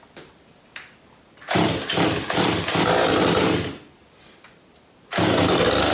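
Stihl two-stroke chainsaw being started: after a few light clicks it fires and runs for about two seconds, then dies. On the next try, about five seconds in, it starts and keeps running loudly, revving up near the end.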